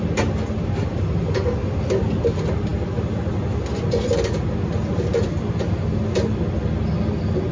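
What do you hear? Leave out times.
Steady low hum of a Dixie Narco DN368 soda vending machine's refrigeration unit running, with scattered small clicks and rattles of plastic cable connectors being handled and plugged together.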